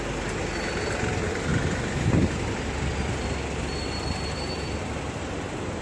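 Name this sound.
traffic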